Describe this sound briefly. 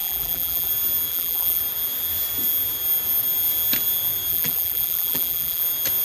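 Insects, most likely cicadas, droning loud and shrill without a break, several high pitches held steady together. A few faint knocks come through underneath.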